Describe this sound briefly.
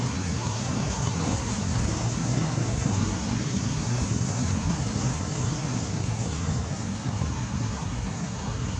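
Steady low rumbling noise with a fainter hiss above it, and no distinct calls or knocks.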